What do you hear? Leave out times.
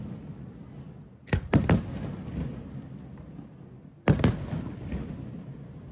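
Aerial firework shells bursting overhead in a steady sequence.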